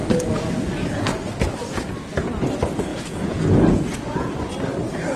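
Indistinct murmur of voices in a hall with many scattered knocks and footstep-like clicks, as of people shuffling and shifting about.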